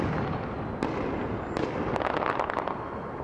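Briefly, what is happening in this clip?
Fireworks display: a dense, continuous barrage of shell bursts and crackling.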